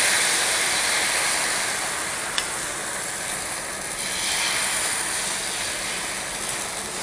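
Rice-flour amboli batter sizzling on a hot nonstick pan as it is ladled on and spread: a dense hiss, loudest at first, slowly dying down and dropping off near the end.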